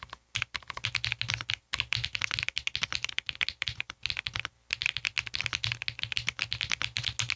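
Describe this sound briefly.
Fast typing on a Monsgeek M2 aluminium mechanical keyboard with lubed Akko Cream V3 switches and Akko Cream keycaps, its case filled with polyfill: a dense run of keystroke clacks.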